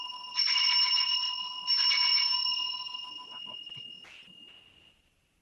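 Altar bell ringing at the elevation of the chalice after the consecration: one ring already sounding, then two more about a half and one and a half seconds in, the last fading out over about three seconds.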